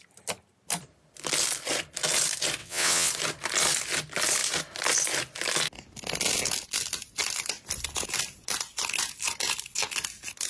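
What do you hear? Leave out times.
Slime being squeezed and kneaded by hand.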